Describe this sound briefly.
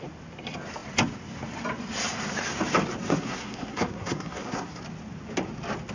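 Scattered clicks, knocks and rustles of hands working inside a gas furnace cabinet, over a low steady hum. The draft inducer motor does not start.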